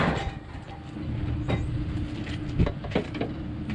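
Crowbar prying at a refrigerator door hinge. A sharp, loud crack comes right at the start, then a few lighter knocks and clicks of the bar on the hinge, over a steady low hum.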